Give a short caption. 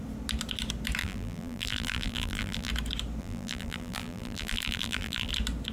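Typing on a 65% mechanical keyboard with lubed NovelKeys Cream linear switches, a brass plate and PBT keycaps: a steady stream of keystroke clacks with a few short pauses.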